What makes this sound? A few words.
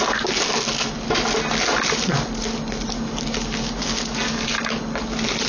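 plastic bag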